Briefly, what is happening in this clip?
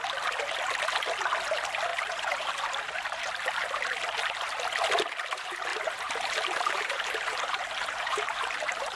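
Small brook babbling over stones, a steady rush of running water close to the stream.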